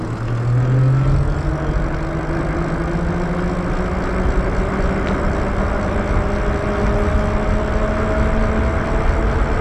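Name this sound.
ebike motor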